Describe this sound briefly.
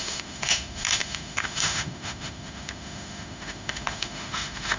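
Pentax PC-3000 compact 35mm film camera being handled: sharp plastic clicks and snaps as its back door is opened, a film cartridge is fitted into the chamber and the door is shut. The clicks come singly and in small clusters.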